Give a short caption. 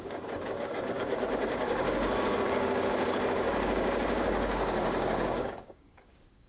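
Home sewing machine stitching steadily while quilting a curved arc along a ruler.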